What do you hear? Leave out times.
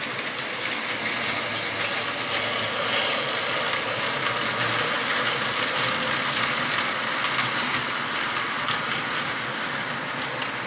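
O-scale model train running on three-rail track: a steady rumble of wheels and motor with a faint hum and light clicks.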